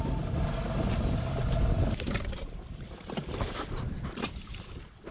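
Wind buffeting the microphone and water rushing as a small inflatable skiff runs across the water; about two seconds in it eases off to quieter water with a few light knocks as the skiff comes alongside the sailboat's stern.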